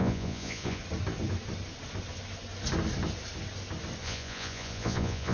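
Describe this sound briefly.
Glass refrigerator shelves and plastic crisper drawers being washed by hand in soapy hot water: sloshing, splashing and scrubbing, with irregular knocks of glass and plastic.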